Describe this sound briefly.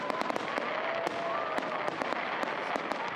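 Fireworks display at full barrage: many aerial shells bursting in rapid, overlapping bangs over continuous crackle.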